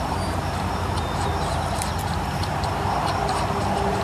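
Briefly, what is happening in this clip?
Pomeranian panting quietly over a steady outdoor background hum, with a few faint clicks.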